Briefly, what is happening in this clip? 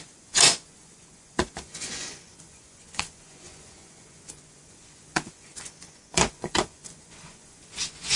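Plastic parts of a prototype chamber handled and fitted together by hand: scattered clicks and knocks.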